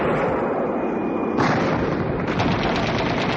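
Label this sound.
machine gun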